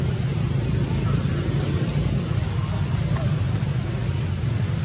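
Outdoor background: a steady low hum, like a distant engine or traffic, under four short, high chirps that each dip and rise in pitch, from a small bird.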